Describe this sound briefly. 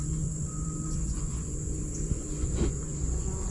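Insects buzzing steadily in a high, unbroken drone.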